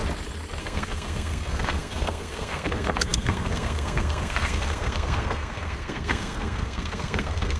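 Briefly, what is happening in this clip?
Wind buffeting the microphone with a steady low rumble, and scattered rattles and knocks from a mountain bike riding over rough ground.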